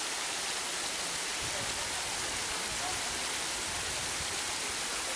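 Waterfall: a steady, even rush of water falling onto rocks.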